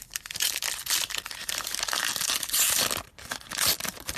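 Foil trading-card pack wrapper being torn open and crinkled by hand: a run of loud crackling and crinkling that starts about half a second in, with a brief pause near the end.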